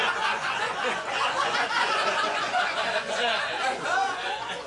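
Comedy club audience laughing at a roast joke: a dense mix of many voices at once that eases off a little near the end.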